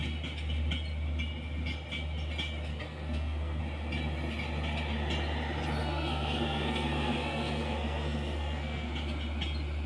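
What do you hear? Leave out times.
Bangladesh Railway intercity passenger coaches rolling past close by, wheels clicking over the rail joints.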